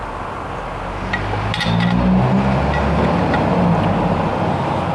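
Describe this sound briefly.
A motor vehicle passing by.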